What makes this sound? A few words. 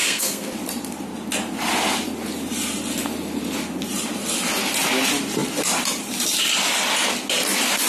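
TV parts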